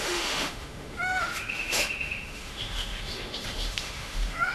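A bird calling: short arched calls about a second in and again near the end, with a held steady note between them. A brief scuffing noise at the start and a sharp click about two seconds in.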